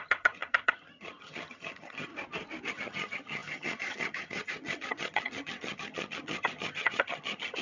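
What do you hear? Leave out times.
Flat hand file rubbed quickly back and forth over carved wood, a dense run of scraping strokes.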